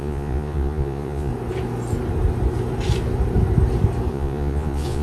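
Steady low background hum with a few faint soft taps.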